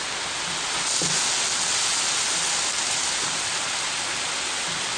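Stuffed cabbage wedges simmering in their braising liquid in a black skillet: a steady sizzling hiss, louder from about a second in, as the liquid boils down.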